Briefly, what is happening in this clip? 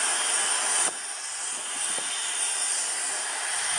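Boeing 757's jet engines rushing steadily as the airliner touches down and rolls out on a snowy runway.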